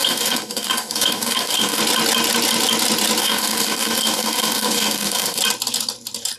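Singer Featherweight 221 sewing machine stitching at a steady speed: a fast, even clatter of the needle mechanism over the motor's whirring. Little dings come from the thread spool rattling on its spool pin. The machine stops near the end.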